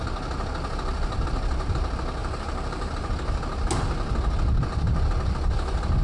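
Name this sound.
truck engine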